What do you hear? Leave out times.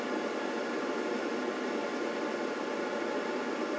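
Electric motor of a lathe or powered cutter running steadily.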